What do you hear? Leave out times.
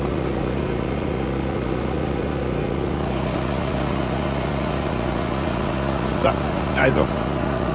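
Black + Decker BXGNi2200E petrol inverter generator running steadily at an even pitch under the load of charging a power station.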